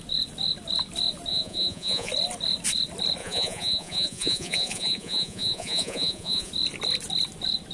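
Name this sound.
cricket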